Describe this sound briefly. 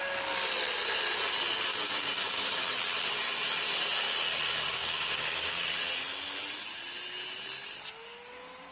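Angle grinder with a thin cut-off wheel cutting steel tubing.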